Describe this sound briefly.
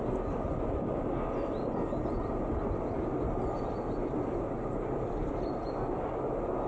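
Steady low rumble of a freight train running on beyond the crossing, with a few faint high chirps above it.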